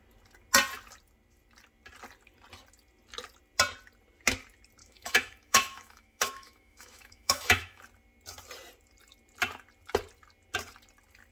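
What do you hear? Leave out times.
Sauced ziti and cheese being stirred in a stainless steel colander: irregular clicks and scrapes of a spoon against the metal, with wet squelches of the pasta.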